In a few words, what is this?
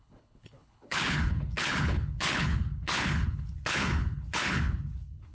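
rifle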